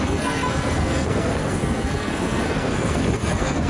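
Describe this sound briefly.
Road and engine noise inside a moving taxi in city traffic: a steady low rumble of the car and surrounding traffic.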